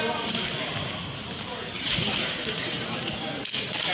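Low murmur of spectators' voices in a school gym, with a single sharp smack near the end.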